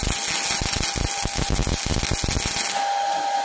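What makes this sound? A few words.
welding arc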